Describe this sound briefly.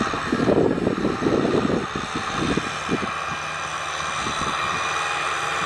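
Kubota M6040SU tractor's four-cylinder diesel engine running steadily under load while pulling a disc plough through the field.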